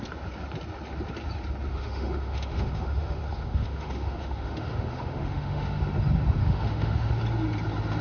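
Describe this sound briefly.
Heavy diesel truck engine running at low speed as the loaded truck eases down the bank toward the river, with a low rumble throughout.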